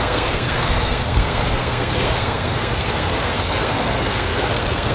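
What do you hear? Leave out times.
Wet microfiber towel rubbing across a soapy car hood panel, with scattered drips and clicks.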